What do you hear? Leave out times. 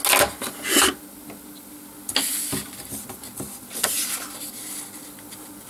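Sheets of white cardstock being handled and folded by hand: paper rustling and hands rubbing along the pleated creases, with several sharper, louder rustles scattered through.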